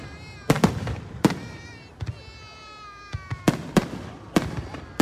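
Aerial fireworks shells bursting in a rapid, irregular series of sharp bangs, about seven in all, with a lull in the middle. In the lull a high drawn-out tone slides slowly downward in pitch.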